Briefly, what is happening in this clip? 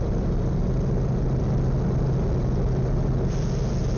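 Yak-52's nine-cylinder Vedeneyev M-14P radial engine and propeller droning loud and steady, heard from inside the closed cockpit in flight.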